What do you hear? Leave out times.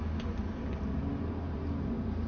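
London double-decker bus's diesel engine running as the bus moves through traffic, heard from inside on the upper deck: a steady low rumble with a few sharp clicks and rattles scattered through it.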